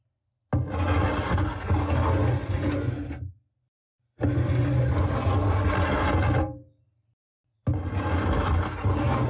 Sound effects > Other
Stone heavy - Scraping concrete
Granular heavy stone pushed onto a concrete surface. * No background noise. * No reverb nor echo. * Clean sound, close range. Recorded with Iphone or Thomann micro t.bone SC 420.
abrasive, avalanche, boulders, concrete, dirt, dust, earth, falling, granite, granular, gravel, grit, mountain, particles, pebbles, quarry, rock, rocks, rubble, rumble, scrap, scraping, stone, stones